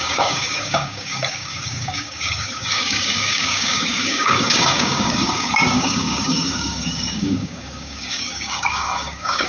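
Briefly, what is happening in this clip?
Kitchen tap running into a stainless-steel sink while dishes are washed by hand, with plates and glasses clattering now and then.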